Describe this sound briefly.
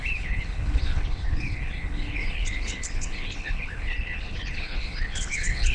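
Several songbirds singing and calling at once, many overlapping chirps and warbles, over a steady low rumble.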